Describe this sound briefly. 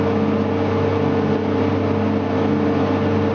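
DUKW amphibious vehicle's engine running steadily while the vehicle is afloat, a constant drone with a steady low hum and a higher whining tone held unchanged throughout.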